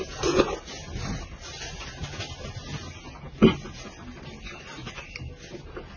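Eating sounds: chewing and mouth noises while a large piece of meat is bitten and pulled apart by a gloved hand, with rubbing and rasping throughout and one sharp click about three and a half seconds in.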